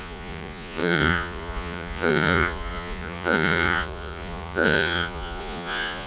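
A man groaning with effort on each rep of lying leg curls: four loud groans that fall in pitch, spaced about a second and a quarter apart, followed by a single sharp click near the end.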